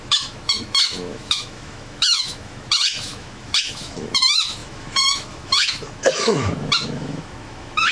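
Dogs playing tug-of-war over a cloth rag, giving a rapid string of short, high-pitched yips and whines. About six and a half seconds in there is a lower call that slides down in pitch.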